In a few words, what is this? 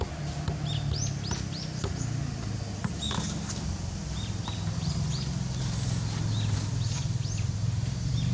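football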